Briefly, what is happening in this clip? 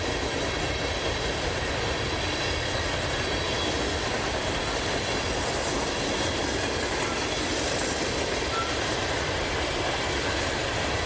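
Freight train of covered hopper cars rolling past: a steady, unbroken rolling noise of steel wheels on rail.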